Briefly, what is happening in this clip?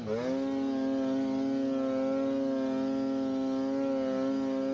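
Polaris Khaos 9R snowmobile's two-stroke twin engine held at steady high revs, with several quick dips in pitch where the throttle is eased and opened again.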